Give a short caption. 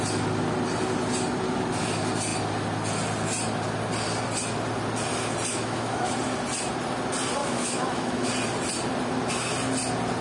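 A motor running steadily with a low hum.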